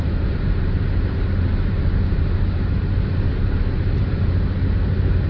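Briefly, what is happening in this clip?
Steady road and engine noise inside a car's cabin while cruising on an expressway, a continuous low drone with tyre hiss above it.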